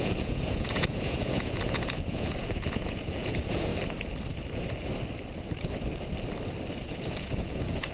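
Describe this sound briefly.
Wind buffeting the microphone of a helmet camera on a mountain bike riding fast downhill, over a steady crunch of tyres on loose stones and gravel, with frequent sharp rattles and knocks as the bike jolts over rocks.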